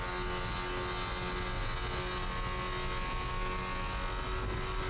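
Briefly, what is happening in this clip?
Spec Miata's four-cylinder engine running at a steady, high pitch under load, heard from inside the race car over wind and road noise.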